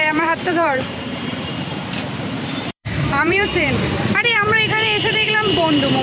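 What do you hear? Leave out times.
A woman talking over busy street and traffic noise.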